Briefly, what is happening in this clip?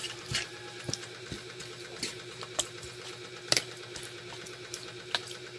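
Raw chicken wings being turned and mixed by hand on a plate: scattered soft wet slaps and clicks as the pieces are moved, over a steady low hum.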